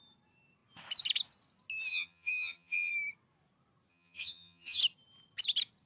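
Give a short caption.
Oriental magpie-robin singing loudly in short bursts of sharp whistles and chattering notes.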